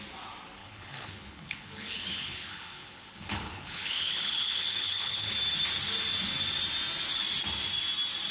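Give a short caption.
5-axis CNC wire forming machine running.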